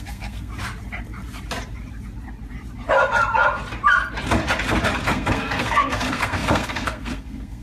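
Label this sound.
puppy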